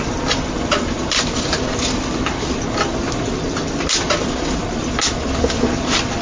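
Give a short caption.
Small wooden segment blocks of kruing and sungkai wood clicking against each other and on a tabletop as they are handled and set down.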